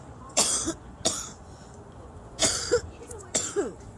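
A woman coughing: four sudden coughs in a little over three seconds, the first and third the loudest.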